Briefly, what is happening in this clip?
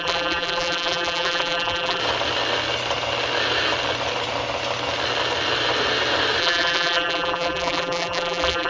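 Two-stage rotary vane vacuum pump running steadily under a dense crackle of Geiger counter clicks that swells and eases several times as the pancake probe is moved around a homemade electron-beam tube. The high count rate is X-rays given off where the beam strikes the tube's aluminium-foil target.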